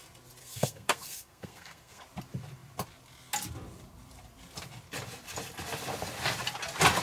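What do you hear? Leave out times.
Hammer driving a nail into a wooden door frame.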